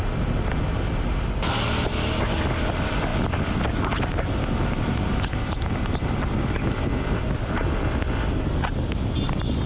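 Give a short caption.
Wind rushing over the microphone mixed with a Yamaha R15 V4's 155 cc single-cylinder engine running at highway speed.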